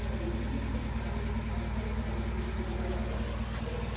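1969 Wolseley 16/60's 1622 cc BMC B-series four-cylinder engine idling steadily, with two light clicks near the end.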